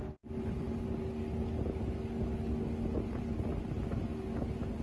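Small boat's outboard motor running steadily under way, a constant hum with wind and water noise on the microphone. The sound drops out for an instant less than half a second in.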